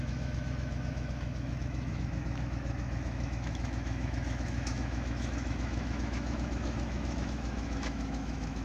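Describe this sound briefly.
Ford 700 dump truck engine running steadily at idle.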